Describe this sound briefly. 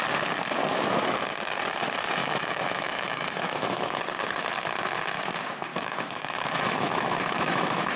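Firecrackers going off in a dense, nonstop barrage of rapid crackling pops.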